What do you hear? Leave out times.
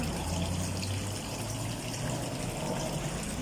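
Water trickling and splashing steadily in a small rocky fish pond, swelling and easing a little.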